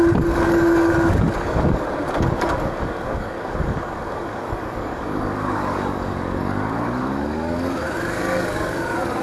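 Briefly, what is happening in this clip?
Yamaha DragStar Classic's V-twin engine running steadily under way, with heavy wind and road rumble.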